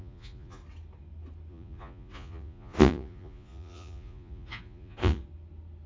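Scattered light clicks and handling knocks, two of them much louder, about two and a half and five seconds in, over a steady low hum.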